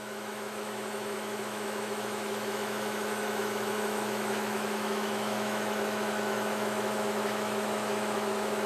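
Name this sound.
machinery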